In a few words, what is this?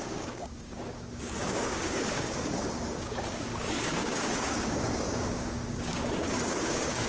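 ocean waves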